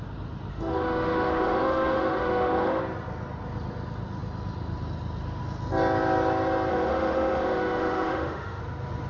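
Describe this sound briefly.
BNSF diesel locomotive's multi-note horn sounding the grade-crossing signal as it approaches: two long blasts, a short one, a couple of quick short toots and a final long blast. Under it the low rumble of the locomotive's diesel engine and the train grows louder as it nears the crossing.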